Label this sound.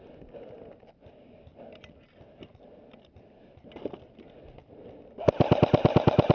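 airsoft gun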